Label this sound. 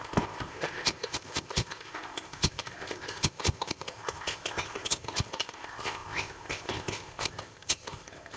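pops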